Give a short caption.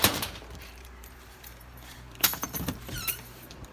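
A set of keys jangling as they are picked up and carried, among a series of sharp clicks and knocks from handling and a door being opened.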